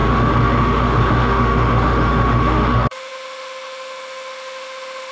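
Metal lathe running at a steady speed, its motor giving a steady hum with a whine over it. A little past halfway it cuts off abruptly to a much fainter sound with a few steady high tones.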